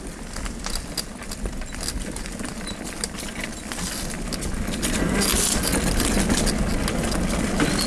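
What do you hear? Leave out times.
Electric bicycle ridden along a dirt trail.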